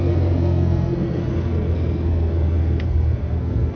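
Road traffic: a steady low hum of vehicle engines on the street beside the sidewalk, with a short sharp click about three seconds in.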